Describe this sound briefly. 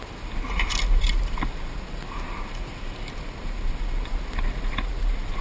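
Fishing reel and rod being worked while a small Australian bass is reeled in to the kayak.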